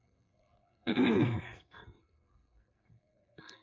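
A man clearing his throat once, about a second in, in a pause between silent stretches; a brief faint noise follows near the end.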